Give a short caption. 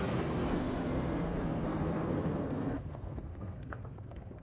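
Air-to-air missile launching from a fighter jet's wing.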